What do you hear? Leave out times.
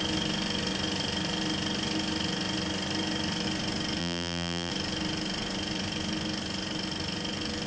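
Old film projector running: a steady mechanical whirring with a few sharp clicks.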